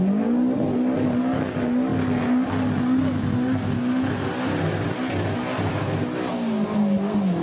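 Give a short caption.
Off-road 4x4 competition truck's engine revving as it pushes through a fast, rocky river.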